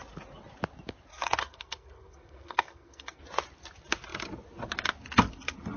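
Irregular clicks, taps and small metallic rattles of a door's metal letterbox flap being pushed and handled, with a short rattly cluster about one and a half seconds in and another near the end.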